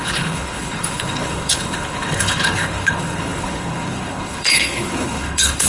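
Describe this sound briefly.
Ice cubes dropped from tongs into a glass tumbler, clinking against the glass.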